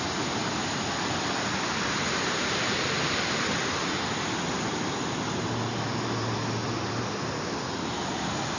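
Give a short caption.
River water rushing through a barrage's open sluice gates: a steady, loud roar of churning water.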